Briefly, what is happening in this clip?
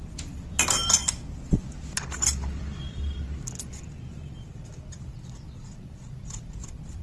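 Scattered light metal clinks and taps from handling scooter CVT parts by hand as the aluminium cooling fan is seated on the variator pulley and its nut fitted.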